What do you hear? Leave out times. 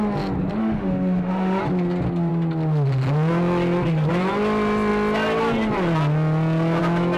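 Nissan Sunny GTi's 2.0-litre four-cylinder engine heard from inside the cabin, driven hard on a rally stage.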